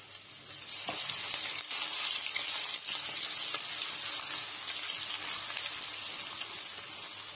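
Crushed garlic and curry leaves sizzling steadily as they fry in hot sesame oil on a low flame, with a few light taps of a wooden spatula stirring them.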